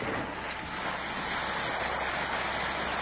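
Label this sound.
boat wake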